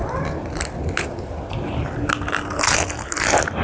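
Fresh lettuce leaves handled with a few sharp crinkling clicks, then loud crisp crunching close to the mouth about three seconds in as a bite of raw lettuce is taken.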